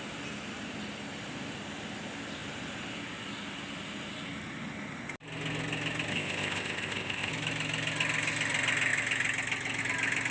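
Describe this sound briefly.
Kubota B1502 compact tractor's diesel engine idling steadily after reassembly.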